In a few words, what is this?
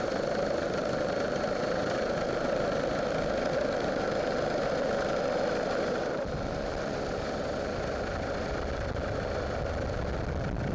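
engine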